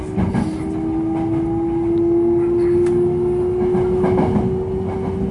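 Sanyo Electric Railway 5030 series train's VVVF inverter and traction motors whining in one steady tone that climbs slowly in pitch as the train gathers speed, heard from on board over the rumble of wheels on track.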